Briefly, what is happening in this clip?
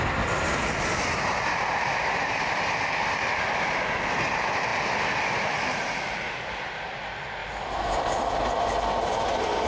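An electric multiple unit pulling away with a falling whine.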